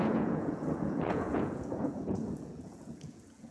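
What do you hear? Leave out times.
Thunder from nearby lightning.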